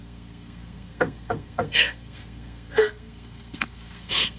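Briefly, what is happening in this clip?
A young woman crying quietly.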